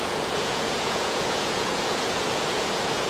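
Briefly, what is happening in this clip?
River rapids rushing over rock in a steady, full rush of water, broken by three momentary gaps.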